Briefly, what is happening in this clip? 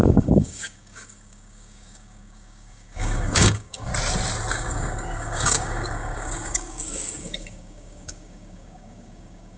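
Handling noise and rustling from moving around inside a car's cabin.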